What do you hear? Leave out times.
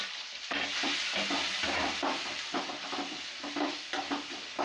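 Chopped tomatoes and green chilies sizzling as they fry in hot tempering oil in a small kadai. A steel spoon stirs them, scraping and clicking against the pan many times.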